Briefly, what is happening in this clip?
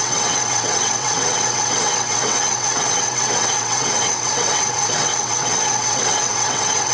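Lathe boring out a cast iron bore with a homemade boring bar tipped with a sharpened broken carbide end mill: a steady running and cutting noise with a thin, high, steady whine over it.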